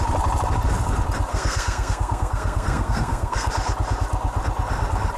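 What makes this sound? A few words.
motorcycle engine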